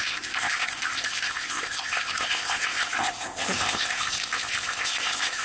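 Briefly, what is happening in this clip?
Water trickling and splashing in a small garden fountain pool, with irregular splashes as a dog moves about in the water.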